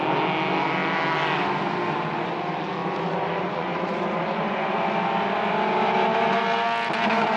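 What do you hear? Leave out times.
Mini stock race cars' engines running hard on a dirt oval, several at once, their pitch rising and falling as they rev up and ease off.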